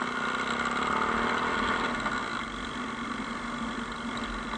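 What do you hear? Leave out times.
Yamaha Ténéré motorcycle engine running while riding an off-road track.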